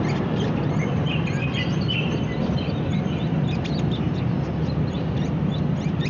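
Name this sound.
bird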